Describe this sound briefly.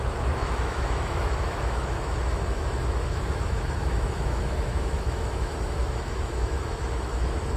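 Diesel locomotive running as it leads a train slowly through a rail yard, a steady low rumble.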